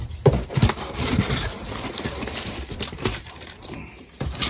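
Sealed cardboard box being torn open by hand: a sharp rip at the start and another just after, then ongoing scraping and rustling of cardboard flaps and paper.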